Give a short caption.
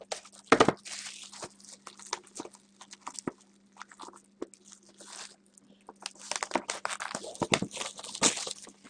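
Cardboard trading-card boxes being handled and opened: irregular crackles, taps and rustles of cardboard and plastic wrap, over a steady low hum.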